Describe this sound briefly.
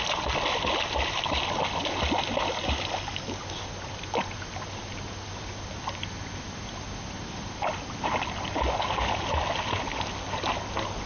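A puppy paddling through water, her paws slapping and splashing in quick, irregular strokes.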